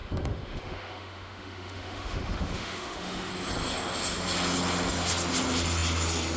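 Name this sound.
turboprop aircraft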